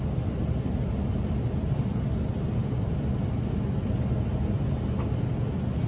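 Steady, loud, deep rushing noise in an aircraft cockpit on final approach: the airflow and engines of the descending plane.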